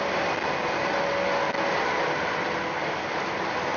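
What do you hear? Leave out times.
Running noise heard inside a class 319 electric multiple unit travelling at speed: a steady rumble and rush of wheels on rail, with a faint steady whine over it.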